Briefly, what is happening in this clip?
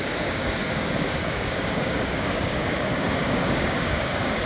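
Ocean surf washing steadily onto a beach, with wind rumbling on the microphone.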